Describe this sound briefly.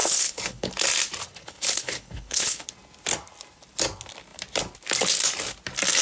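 Hands working slime.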